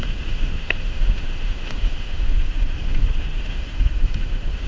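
Wind rumbling on the camera microphone over mountain bike tyres rolling down a muddy, leaf-covered trail, with a steady high hiss and a few sharp clicks, about one a second, as the bike goes over bumps.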